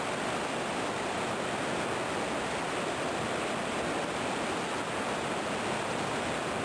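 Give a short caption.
Whitewater rapids of a mountain river rushing steadily, a loud, even wash of water noise.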